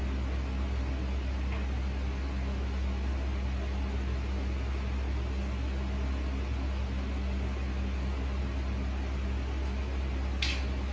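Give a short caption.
Steady low hum of a small electric motor running, with a few faint clicks of a metal tool against the nail.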